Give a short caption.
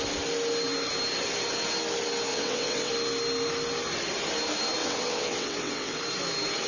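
Bissell CleanView upright vacuum cleaner running steadily as it is pushed over a rug: a constant motor hum with a thin high whine over airflow hiss.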